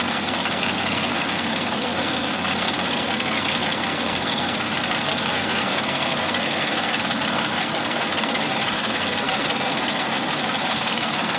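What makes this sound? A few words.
car engine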